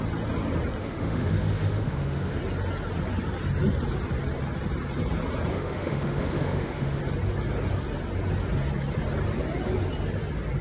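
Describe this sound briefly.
A 4x4's engine running steadily at low speed while its front tyre churns through a shallow river, with a continuous rush and splash of water over the low engine hum.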